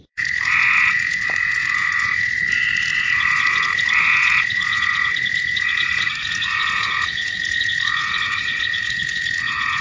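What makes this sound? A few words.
frogs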